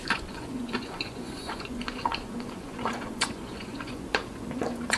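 Close-miked chewing of a mouthful of chicken cheese naan: soft, irregular wet mouth clicks and smacks.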